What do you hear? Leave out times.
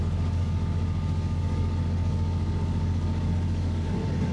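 JR East KiHa 40 series diesel railcar running, heard from on board.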